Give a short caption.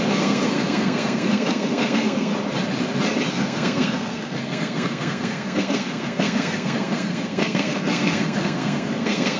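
A BNSF freight train's cars rolling past: a steady, loud rumble from wheels on rail, with a continuous run of clicks as the wheels cross the rail joints.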